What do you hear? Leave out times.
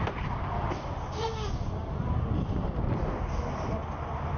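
Motorcycle engine and road noise.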